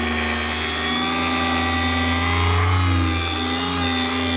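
Makita orbital polisher running in spin mode while buffing compound into a plastic headlight lens, cutting off the yellowed haze. Its motor gives a steady hum and whine that wavers slightly in pitch as it is pressed against the lens.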